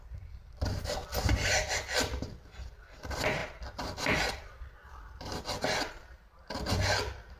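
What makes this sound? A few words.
knife chopping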